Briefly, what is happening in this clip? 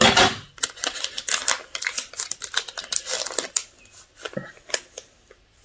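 Scissors snipping through the crinkly plastic wrapper of a Pokémon booster pack.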